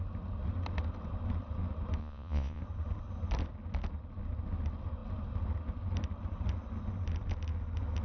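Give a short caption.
Wind rushing over the microphone of a racing bicycle at speed, a loud steady low rumble, with frequent sharp clicks and rattles from the bike and road.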